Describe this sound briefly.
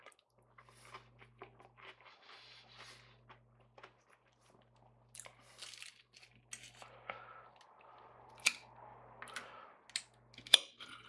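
Close-up chewing and crunching of fried breakfast food, broken by sharp clinks and scrapes of a knife and fork on a plate. The clinks are the loudest sounds.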